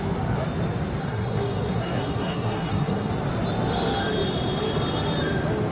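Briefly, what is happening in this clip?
Steady road traffic noise with vehicle horns sounding several times.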